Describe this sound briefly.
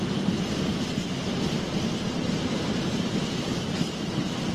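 Container freight train wagons rolling past on steel wheels: a steady, continuous rumble of wheels running over the rails that holds throughout as wagon after wagon goes by.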